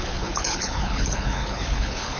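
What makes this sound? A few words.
stylus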